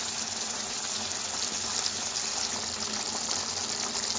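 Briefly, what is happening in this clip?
Chopped tomatoes sizzling in hot oil in an open pan as they cook down in their own juice.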